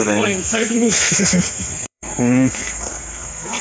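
People's voices talking close to the microphone, with crickets chirping faintly behind them. The sound cuts out for a moment about two seconds in.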